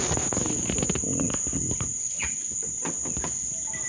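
Insects chirping in one steady, high-pitched trill, with a few sharp clicks and knocks during the first couple of seconds.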